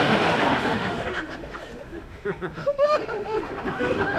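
Sitcom studio audience laughing at a joke, loud at first and dying away over about two seconds.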